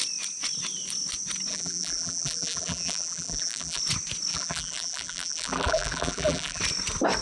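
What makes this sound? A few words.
fish scaling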